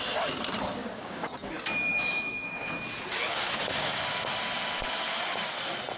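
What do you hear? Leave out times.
A dense jumble of voices, clicks and knocks.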